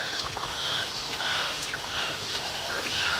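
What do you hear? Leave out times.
Hand squishing and kneading raw mutton pieces in a wet spice paste with mustard oil in a brass bowl: soft irregular squelches with small clicks.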